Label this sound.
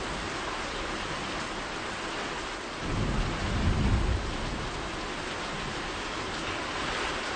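rain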